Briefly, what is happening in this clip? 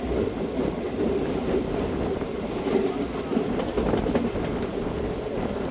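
Train running along the track.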